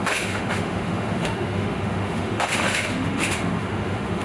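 Packaged cheese boxes and plastic tubs knocking and clattering as they are handled and dropped into a wire shopping trolley, about five short rattles over a steady low hum.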